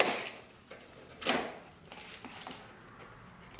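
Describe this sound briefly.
Cardboard packaging and plastic wrap being handled while unboxing: a cardboard divider lifted and foam inserts pulled out, giving about six separate bursts of rustling and dull knocks.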